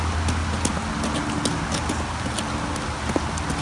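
A toddler's small rubber rain boots stepping on wet pavement: light, irregular taps and slaps, several a second, over a faint patter of rain.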